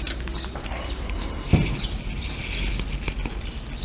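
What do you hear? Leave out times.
Outdoor ambience: birds chirping on and off over a steady low rumble.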